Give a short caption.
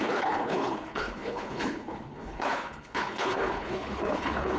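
Hard plastic ride-on toys knocking and clattering on a tiled floor as they are moved about, in a string of irregular sharp knocks.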